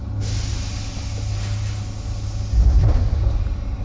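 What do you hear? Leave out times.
Tobu 8000-series electric train running, heard from the cab, with a steady low hum.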